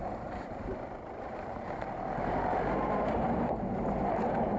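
Nissan Patrol SUV's engine running as it drives across a dry dirt slope close past, getting louder from about two seconds in as it nears, with a single sharp click about three-quarters of the way through.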